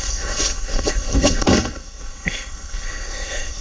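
A few thumps and knocks, probably from handling work and footsteps around a plastic water tank. The loudest comes a little under two seconds in, and a shorter knock follows about half a second later.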